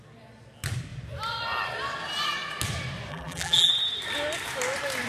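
A volleyball struck twice in a gym hall, about two seconds apart: the serve about half a second in, then the return hit. Voices of players and spectators call out between and after the hits.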